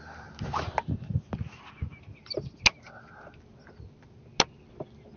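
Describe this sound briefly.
A few sharp clicks.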